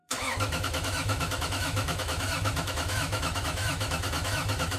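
Toyota 2JZ-GE straight-six cranking on its starter motor, an even rhythmic churning that starts suddenly and does not catch. A leaking fuel line keeps it from building fuel pressure.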